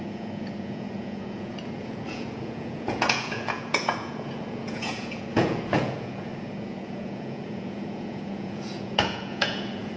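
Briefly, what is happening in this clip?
Sharp knocks and clinks of a ceramic plate and utensils against a stainless-steel counter, scattered through.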